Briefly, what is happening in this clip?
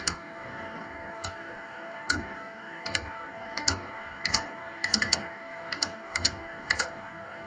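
Computer mouse buttons clicking, faint and at an irregular pace, some clicks in quick pairs, over a low steady electrical hum.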